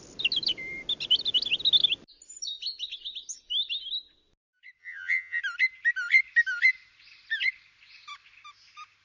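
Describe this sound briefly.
European robin singing.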